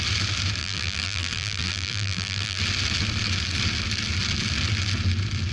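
Heavy rain beating on a Mercedes-Benz CLK 430's windshield and body, with the tyres hissing through water on the road. A steady low drone from the car runs underneath, heard from inside the cabin.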